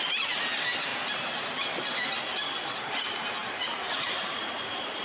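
Outdoor wetland ambience: a steady high-pitched insect drone with scattered short, squeaky chirping calls, most of them in the first second.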